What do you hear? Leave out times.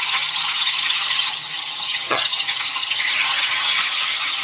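Ginger-garlic paste sizzling in hot tempering oil in a pan.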